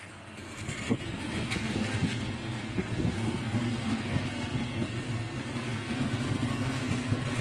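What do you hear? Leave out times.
Intercity passenger coaches running past on the rails, pushed by an electric locomotive.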